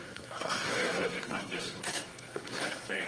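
Coffee poured from a glass carafe into a ceramic mug, a soft steady trickle, followed by a few light clinks of the carafe and mug.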